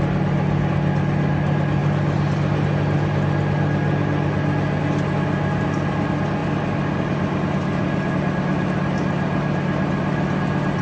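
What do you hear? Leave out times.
Gantry-type CNC milling machine milling a steel plate: a steady, unbroken machine hum from the spindle and cutter, with a faint thin whine above it.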